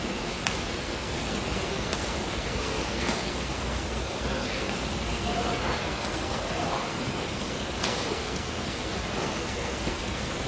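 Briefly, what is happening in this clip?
Badminton rackets hitting a shuttlecock in rallies, about five sharp hits at uneven intervals, over a steady hiss of hall noise and distant voices.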